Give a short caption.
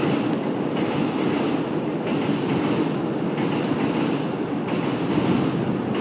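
Trains crossing a steel railway bridge.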